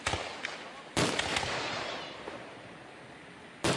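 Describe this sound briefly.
Aerial firework shells bursting overhead.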